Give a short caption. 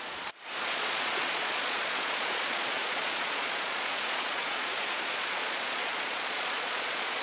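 River water running over stones: a steady, even rushing hiss.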